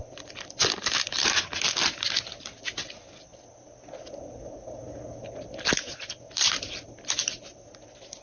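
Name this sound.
slime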